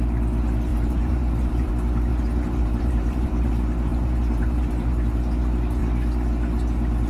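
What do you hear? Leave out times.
Aquarium filter running: a steady electrical hum with a faint hiss of moving water.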